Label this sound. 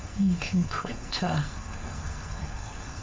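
voice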